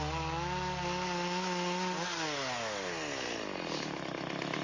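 Small carving chainsaw at high revs cutting into a wooden block, its engine note steady, then the pitch falls away as the throttle is let off a little over two seconds in.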